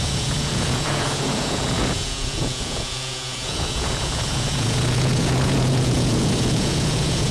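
Syma X8C quadcopter's four brushed motors and propellers whirring close to the camera, the pitch shifting up and down with the throttle. It dips briefly about two and a half seconds in, then rises again.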